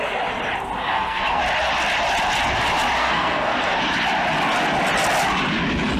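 Loud, steady jet noise from Blue Angels F/A-18 Hornet fighter jets flying a low pass; it swells about half a second in.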